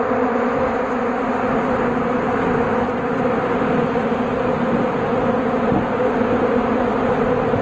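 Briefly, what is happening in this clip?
Steady buzzing of a large crowd of honeybees swarming over melted beeswax and leftover honey.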